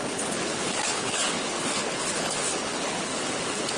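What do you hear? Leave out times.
Small scissors snipping paper in many short, quiet snips while cutting around a curved petal outline.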